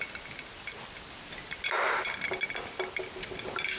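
A drink being sipped through a straw from a jar: faint sucking, then a louder slurp about two seconds in, followed by light clicks and clinks as the jar is handled.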